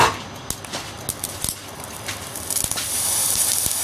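A pencil's graphite core heating under a 240-volt mains current: a sharp click just after the start as the supply is switched on, scattered snaps and crackles, then a hiss that builds from about three seconds in as the pencil starts to smoke heavily.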